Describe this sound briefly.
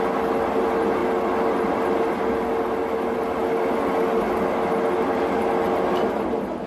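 Metal lathe turning an orange plastic workpiece: a steady motor hum under a loud whirring cutting noise.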